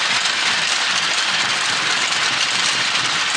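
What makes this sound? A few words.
applause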